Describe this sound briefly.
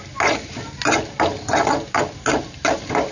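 Hot oil in a metal kadai sizzling as a tempering of dried red chillies, curry leaves, cumin and garlic fries.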